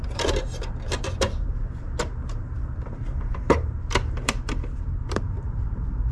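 Plastic clicks and clacks of a portable CD boombox being loaded: a disc pressed onto the spindle, a sharp snap as the lid shuts about three and a half seconds in, then a few more clicks from the buttons on top. A steady low hum runs underneath.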